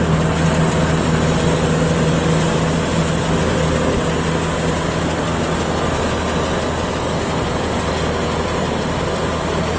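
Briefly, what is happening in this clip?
Kubota DC-105X combine harvester's diesel engine running steadily in a flooded rice field: a continuous low engine hum with machinery noise, no breaks or revving.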